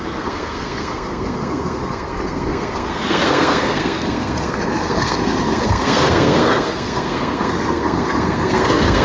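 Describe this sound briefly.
Small waves breaking on a sand-and-pebble beach.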